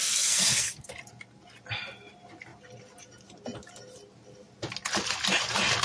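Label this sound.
water tap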